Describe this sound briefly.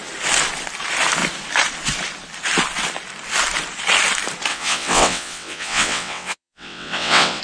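Footsteps crunching through thick dry leaf litter.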